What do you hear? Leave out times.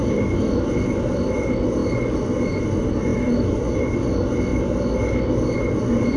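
Steady low rumbling background noise with a faint high-pitched pulse repeating at an even rate.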